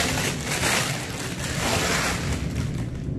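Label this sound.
plastic bag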